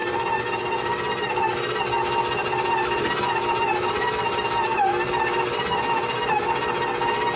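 Electric stand mixer running at a raised speed, its motor giving a steady whine as the dough hook kneads a dry dumpling dough that has not yet caught on the hook.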